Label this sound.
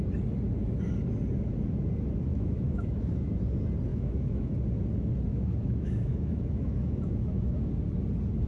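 airplane cabin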